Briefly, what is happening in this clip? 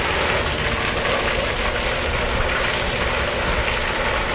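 Rain simulator's sweeping spray nozzles showering water at a rainfall intensity of 10 inches per hour: a steady hiss of falling spray.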